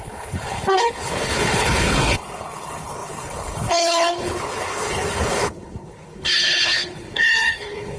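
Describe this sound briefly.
Passing trains sounding two-tone horns in a rapid succession of short clips.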